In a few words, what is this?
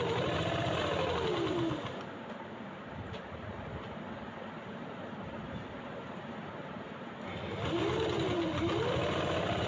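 sewing machine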